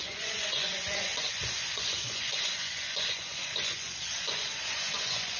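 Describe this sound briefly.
Young durian pieces and anchovies stir-frying in oil in a wok: a steady sizzle, broken by frequent irregular clinks and scrapes of a metal slotted spatula against the wok.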